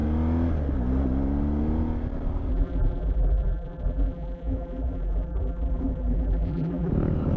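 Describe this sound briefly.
Adventure motorcycle engine running, its pitch rising and falling repeatedly as the throttle opens and closes.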